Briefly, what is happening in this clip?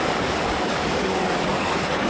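Steady rush of a mountain stream.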